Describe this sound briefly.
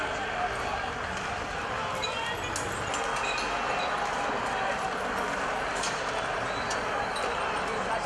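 Street crowd shouting and yelling, with scattered sharp bangs and cracks amid the flare smoke and thrown debris.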